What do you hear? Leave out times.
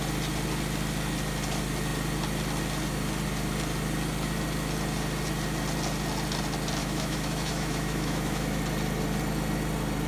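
Concrete mixer truck's diesel engine running steadily while wet concrete pours down its chute into a tracked concrete buggy's hopper.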